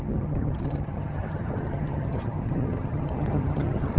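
CV-22 Osprey tiltrotor flying with its nacelles tilted up, the proprotors and engines making a low, heavy rumble that grows steadily louder as it comes closer.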